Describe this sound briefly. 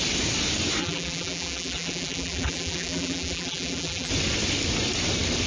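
Diced fat and meat sizzling in a wide steel frying pan, a steady hiss with scattered sharp pops of spitting fat.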